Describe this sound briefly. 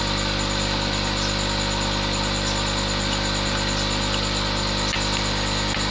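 Steady low hiss and hum of background noise.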